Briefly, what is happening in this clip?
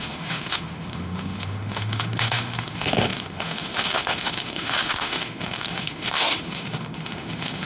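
A clear plastic bag crinkling and crackling as hands squeeze and work at it to get it open.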